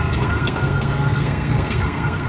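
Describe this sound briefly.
Motorbike and road traffic running past, with a steady rumble and a thin, steady high-pitched tone throughout.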